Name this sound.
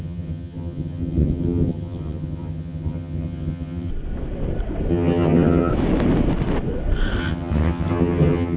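wind noise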